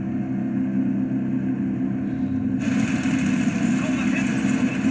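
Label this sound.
motor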